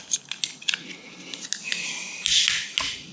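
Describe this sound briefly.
Blue plastic MC4 spanner tool tightening the cap nut on an MC4 solar cable connector: faint scattered plastic clicks.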